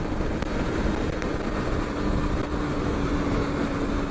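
Wind rushing over a helmet-mounted microphone at freeway speed, over the Kawasaki Ninja 250's parallel-twin engine droning steadily in a high gear, its note drifting slightly lower. Two faint clicks come in the first second and a half.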